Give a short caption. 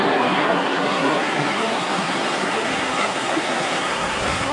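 Flowing river water rushing steadily.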